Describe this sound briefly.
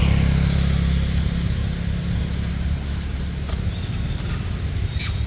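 A motor vehicle passing by.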